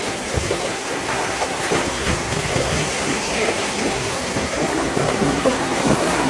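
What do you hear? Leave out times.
Sea waves washing and breaking against shoreline rocks, a steady rushing wash.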